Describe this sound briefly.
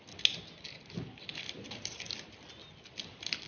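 Foil wrapper being peeled and crinkled off a chocolate by hand. The crackling is quiet and uneven.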